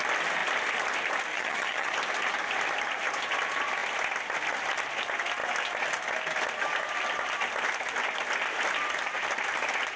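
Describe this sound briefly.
Large theatre audience applauding at a curtain call: dense, steady clapping that keeps up without a break.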